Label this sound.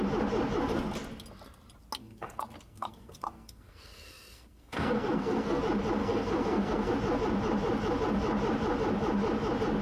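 car starter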